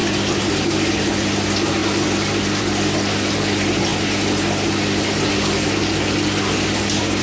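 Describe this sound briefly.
Aquarium water pump running: a steady electrical hum under a constant rush of moving water.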